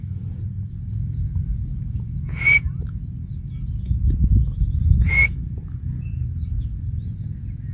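Grey francolin giving two short, sharp call notes nearly three seconds apart, over a steady low rumble.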